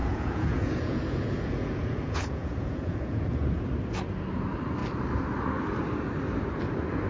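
Steady low outdoor rumble with an even background hiss, broken by a few faint sharp ticks.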